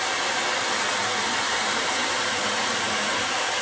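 Handheld hair dryer running steadily, blowing on a freshly bathed dog's wet coat.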